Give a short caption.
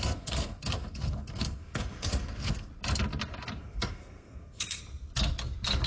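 Hand tools and plumbing parts under a kitchen sink being worked and handled: a steady run of rapid clicks, knocks and clatter, over a low rumble.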